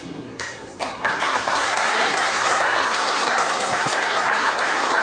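Audience applause breaking out about a second in and then going on steadily.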